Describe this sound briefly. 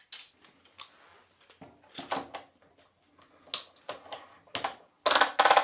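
Metal bar clamp being handled and tightened onto a plywood workbench top, a series of sharp clicks and clacks.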